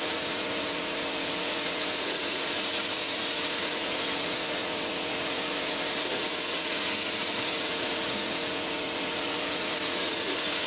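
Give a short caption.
Gravity-feed paint spray gun hissing steadily as paint is sprayed onto a car's body panels.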